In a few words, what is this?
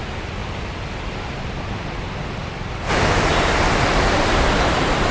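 rushing water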